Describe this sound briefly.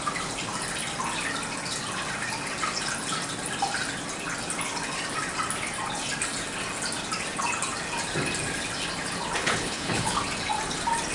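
Water dripping and trickling steadily, in many small scattered drops.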